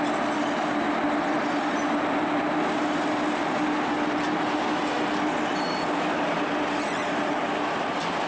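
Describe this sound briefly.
PKP Cargo ET22 electric freight locomotive hauling a train of open coal wagons past at close range: the steady rumble of wheels on rail.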